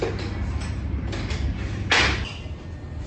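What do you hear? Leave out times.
Metal spoon clinking against a ceramic soup bowl as soup is eaten: several sharp, separate clinks.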